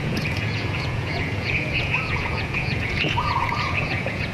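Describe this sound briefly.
Small birds chirping in quick, repeated notes, with a few short lower calls now and then, over a steady high outdoor background. A few light clicks, like a spoon touching a plate, come in between.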